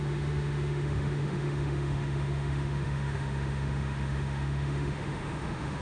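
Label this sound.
outboard motor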